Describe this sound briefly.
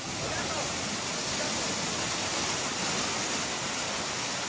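Fast, swollen floodwater of a river in spate rushing, a steady, even, loud rush of water.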